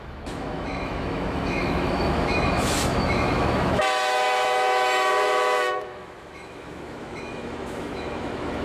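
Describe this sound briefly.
Diesel freight locomotives rumbling, growing louder as a train draws near and passes.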